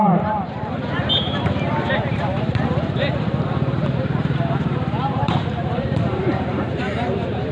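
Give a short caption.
A volleyball being struck by players' hands during a rally: about five sharp slaps.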